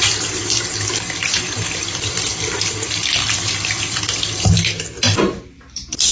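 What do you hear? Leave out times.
Tap water running into a bathroom sink as a nylon dog leash and harness are rinsed under it by hand.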